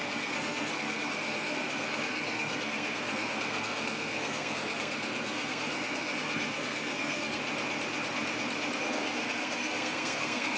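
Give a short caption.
Napkin tissue paper folding machine running steadily.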